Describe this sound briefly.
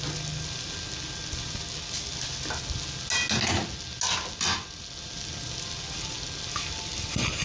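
A pot of sweet rice sizzling with a steady soft hiss as it cooks over the stove flame.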